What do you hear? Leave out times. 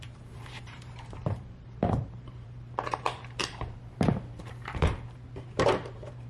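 Workbench assembly sounds.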